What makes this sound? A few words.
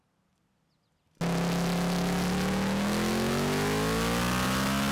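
motorcycle engine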